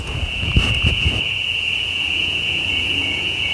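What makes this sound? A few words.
cricket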